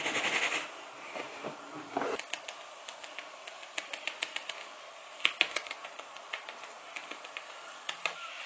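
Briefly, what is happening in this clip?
Irregular light clicks and taps, some single and some in quick clusters, over a low room hiss.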